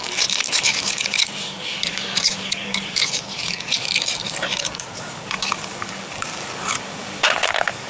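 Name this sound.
rooster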